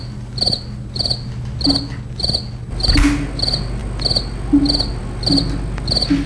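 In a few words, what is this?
cricket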